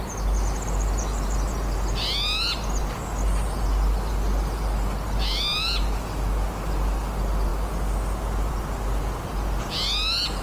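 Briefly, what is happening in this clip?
Spotted towhee calling.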